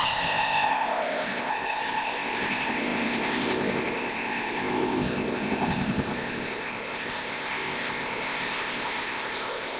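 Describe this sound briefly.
An Indian Railways express passing close by at speed behind an electric locomotive.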